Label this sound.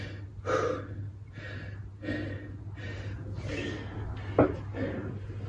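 breathing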